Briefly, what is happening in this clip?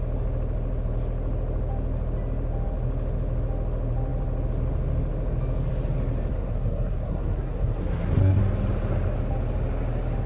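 Car driving along a road: a steady low drone of engine and tyre noise.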